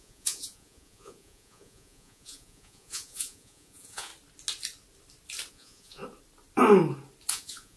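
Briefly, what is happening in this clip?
Close-up eating sounds: chewing and the small scattered clicks and crackles of cooked shrimp being peeled by hand.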